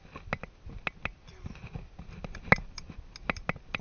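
A horse being ridden on sand: irregular sharp clicks and rattles of tack and gear jostling, over low, uneven thuds of its movement.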